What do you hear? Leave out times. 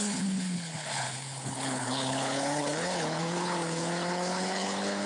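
Rally cars at full effort on a tarmac special stage, one after another. The engines rev hard and climb in pitch, dropping sharply several times at gear changes or lifts for the bends.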